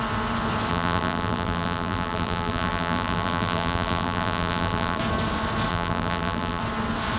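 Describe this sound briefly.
Hubsan H109S X4 quadcopter's motors and propellers buzzing steadily as it hovers, heard close up through the drone's own camera; the pitch of the buzz shifts a little now and then as the motors adjust.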